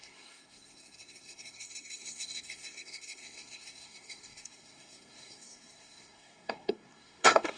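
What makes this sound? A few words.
spice shaker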